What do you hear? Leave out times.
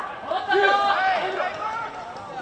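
Players' voices shouting calls across a field hockey pitch during play, high-pitched and raised.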